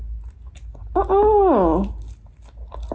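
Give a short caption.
A woman chewing food, with small wet mouth clicks throughout.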